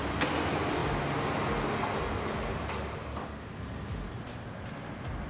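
Motor traffic noise: a steady engine rumble and hiss, with one sharp knock about half a second in.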